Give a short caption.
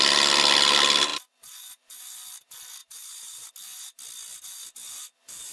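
Bowl gouge cutting into a spinning four-piece walnut blank on a wood lathe.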